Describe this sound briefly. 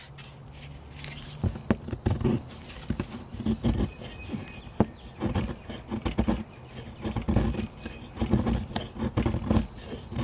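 A Real Steel knife blade scraping along a fatwood stick, resin-rich pine, shaving off curls in quick, irregular strokes, with a few sharper knocks of the wood and blade.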